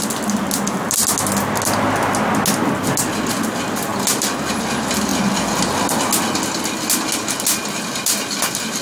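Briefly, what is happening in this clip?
Wood fire crackling under a pan of roasting chestnuts, with irregular sharp snaps and pops.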